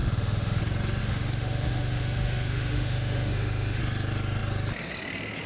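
Motorcycle engine running steadily at low revs, close up. It stops abruptly about four and a half seconds in, giving way to a quieter open-air background.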